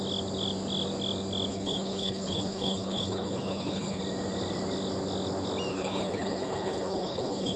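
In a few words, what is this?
insects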